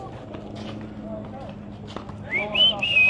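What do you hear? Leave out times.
Distant voices of players and onlookers calling out across an outdoor court, with a steady low hum underneath.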